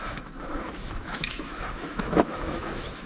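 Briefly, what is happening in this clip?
Irregular knocks, clicks and scrapes of someone moving over rock on a mountain climb: footsteps and gear.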